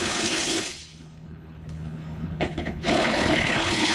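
Red Milwaukee cordless power tool running down the nuts on a strut's top mount in two bursts, the first at the start and the second about three seconds in, with a quieter stretch between.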